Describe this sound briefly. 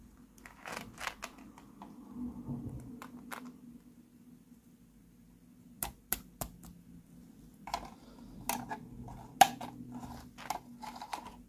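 Small plastic parts of a toy house being handled and pressed together: irregular clicks, taps and scrapes of plastic on plastic.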